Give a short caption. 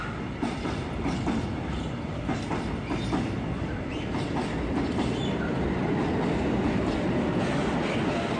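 Freight wagons of a passing freight train rolling by close: wheels clicking over the rail joints over a steady rumble.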